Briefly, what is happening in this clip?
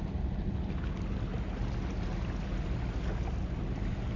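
Wind buffeting the camera microphone in a steady low rumble, over waves washing against the jetty rocks.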